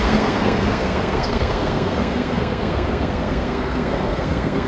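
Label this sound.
ambient noise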